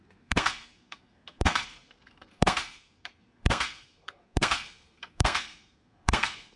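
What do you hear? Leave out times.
Semi-automatic pistol firing live rounds on an indoor range: about two dozen single shots, each with a short echoing tail.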